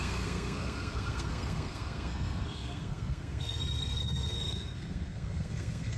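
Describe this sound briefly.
Busy street traffic: a steady low rumble of motorcycle and car engines, with a few brief high-pitched tones.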